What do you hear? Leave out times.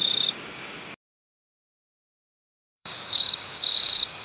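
Two recordings of insects chirping, each a steady series of short, high chirps over a faint hiss.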